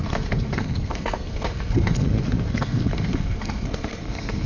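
Bicycle rolling along a damp dirt trail: a steady low rumble with irregular sharp clicks and rattles.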